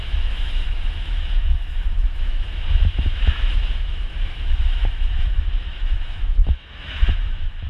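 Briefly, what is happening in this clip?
Mountain bike descending a rough dirt downhill trail, heard from the rider's camera: heavy wind buffeting on the microphone with a steady high-pitched rattle from the moving bike, and a few sharp knocks as it hits bumps.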